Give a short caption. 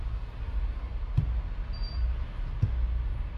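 A steady low rumble of background noise.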